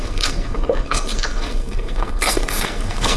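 Close-up eating sounds of roast chicken: chewing and biting with sharp wet clicks and crunches at irregular intervals. Near the end the aluminium foil under the chicken crinkles as the bird is pulled apart.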